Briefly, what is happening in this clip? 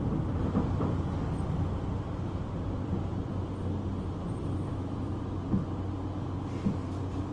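Tram heard from inside the passenger car while running slowly.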